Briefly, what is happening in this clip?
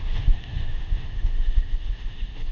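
Scott Scale 960 hardtail mountain bike ridden fast over a dirt track: a constant low wind rumble on the chest-mounted camera, broken by irregular sharp knocks and clatter as the chain and frame rattle over the bumps.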